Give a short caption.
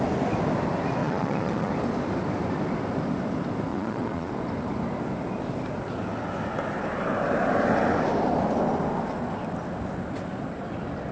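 Road traffic noise: a steady rush of passing vehicles that swells and fades several times as cars go by.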